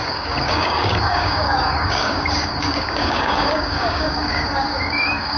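Crickets trilling steadily, one high unbroken tone, with faint short bird chirps scattered through it.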